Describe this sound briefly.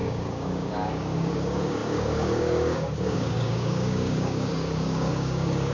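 A motor vehicle engine running.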